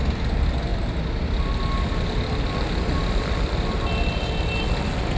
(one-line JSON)
{"title": "鼓山區山下里, Kaohsiung City - Construction noise", "date": "2014-05-16 09:58:00", "description": "Birdsong, Construction noise, Mower, Traffic Sound", "latitude": "22.63", "longitude": "120.28", "altitude": "9", "timezone": "Asia/Taipei"}